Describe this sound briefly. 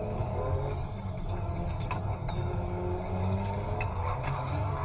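Toyota 2JZ inline-six with a T78 turbocharger in a Nissan Silvia S15, heard from inside the cabin while being driven hard, its revs rising and falling several times.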